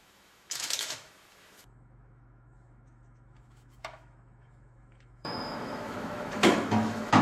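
A brief scrape about half a second in, then an oven door opening and a metal baking tray clattering onto the oven rack, with two loud knocks near the end.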